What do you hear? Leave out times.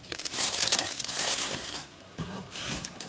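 Tissue paper crinkling and rustling as it is folded back from a pair of sneakers in a cardboard shoe box.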